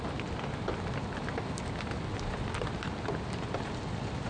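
Raindrops and drips from the trees pattering on a tarp overhead: scattered, irregular light ticks over a steady low hiss.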